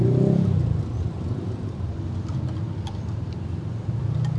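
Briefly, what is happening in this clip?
Street traffic.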